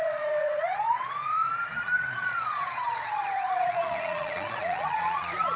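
Police sirens: one slow wail rising and falling about every four seconds, with a second, faster yelping siren joining about two and a half seconds in.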